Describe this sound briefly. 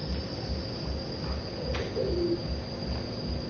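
Metal spoons and chopsticks click and tap against bowls a handful of times as two people eat noodles, over a steady high-pitched cricket chirr.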